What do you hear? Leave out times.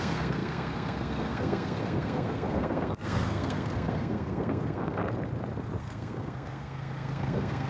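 Motorcycle engine running steadily at cruising speed, with wind rushing over the microphone.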